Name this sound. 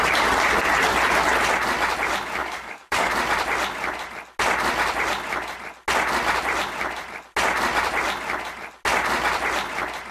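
applause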